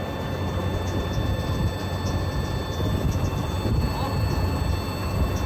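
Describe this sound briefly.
CNC router spindle running with a steady high whine.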